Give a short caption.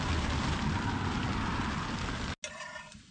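Heavy rain pattering densely on the hot tent's fabric, heard from inside the tent.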